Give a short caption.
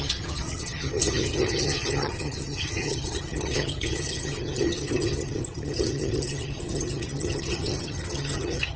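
Water poured in a steady stream from a jug into a metal pressure cooker, splashing over the sardines and vegetables inside.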